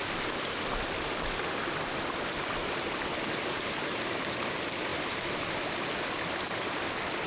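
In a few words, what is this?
creek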